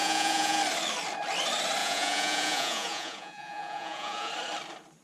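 Electric drive motor and gearbox of a 1:12-scale four-wheel-drive RC truck whining as its wheels spin freely in the air. The throttle is eased up and down, so the pitch rises and falls about three times, showing fully proportional throttle control. It stops a little before the end.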